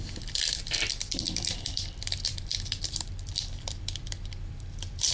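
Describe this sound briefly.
A Pokémon booster-pack wrapper crinkling and tearing as it is worked open by hand, with the pack hard to open. It gives a continuous run of sharp crackles.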